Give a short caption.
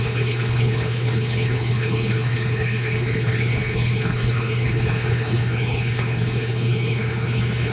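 Electric hair clippers running with a steady hum while trimming hair at the back of the neck and around the ear.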